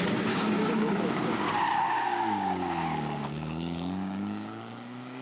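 Mitsubishi Lancer Evolution rally car's turbocharged four-cylinder engine at high revs on the approach. Its note falls as it slows through a tight turn, then climbs again as it accelerates away. Tyres squeal midway through the turn, and there is a sharp crack near the end.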